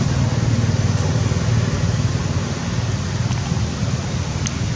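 Steady low rumble with an even hiss over it, and one faint click about four and a half seconds in.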